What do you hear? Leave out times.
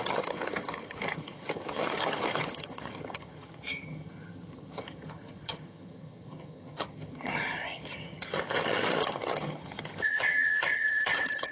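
Steel tube frame poles of a portable garage being banged apart.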